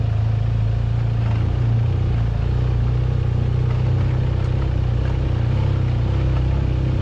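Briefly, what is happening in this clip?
Vehicle engine running steadily under load on a mountain-pass climb, with a few light clicks and knocks.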